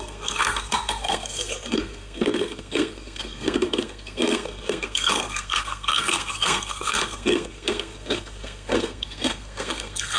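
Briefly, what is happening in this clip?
Hard ice cubes being bitten and chewed.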